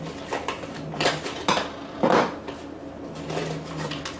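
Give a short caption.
Plastic parts bags crinkling as they are torn open and handled, with irregular clicks and clatters of small laser-cut acrylic parts being set down on a cardboard box.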